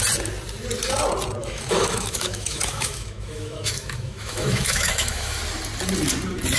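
Aluminium foil burger wrappers crinkling and crackling in short irregular bursts as the burgers are handled, with voices in the background.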